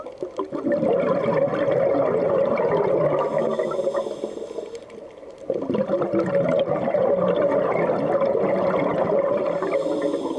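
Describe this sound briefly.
Scuba diver breathing through a regulator underwater.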